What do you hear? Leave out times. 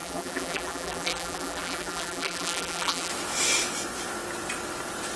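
A woman chewing a bite of homemade cheeseburger on a toasted bun, with goat cheese and arugula.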